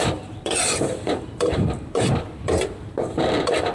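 A metal spoon scraping and turning coarse mustard oil cake in a non-stick pan as it roasts in coconut oil, in short irregular strokes about two a second.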